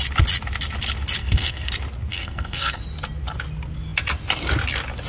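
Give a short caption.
Hand ratchet clicking steadily as it drives an ignition coil pack's hold-down bolt down.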